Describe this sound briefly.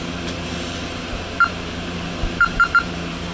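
A TCL LX smartphone's on-screen keyboard making key-press click sounds through its speaker: short, high blips, some single and one quick run of three, with one slightly different, lower-pitched cluster.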